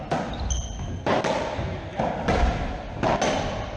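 Racquetball rally: sharp cracks of racquet strikes and the ball hitting the court walls and floor, every half second to a second, each ringing briefly off the walls. A short high squeak, likely a shoe on the wooden floor, about half a second in.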